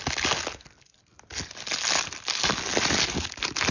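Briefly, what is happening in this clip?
Plastic bubble wrap being crinkled and pulled open by hand, unwrapping a small stone carving.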